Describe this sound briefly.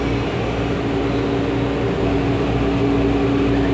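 Steady mechanical hum and rumble of a passenger train car, with several low steady tones from its machinery, one of which drops out briefly now and then.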